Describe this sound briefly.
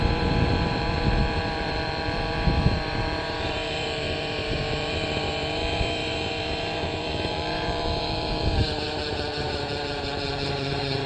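O.S. MAX-55HZ-R two-stroke glow engine of an RC helicopter, fitted with an MS55-3D ZERO.SP tuned muffler, idling after landing while the rotor winds down.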